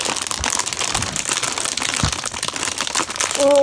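Clear plastic candy packet crinkling and crackling as it is handled and pulled at. A short hummed vocal sound comes near the end.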